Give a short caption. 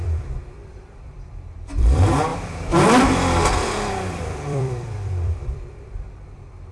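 Hyundai Tuscani Elisa 2.7-litre V6 exhaust, fitted with 6-2-1 headers, a catalytic converter delete and a racing cat-back system.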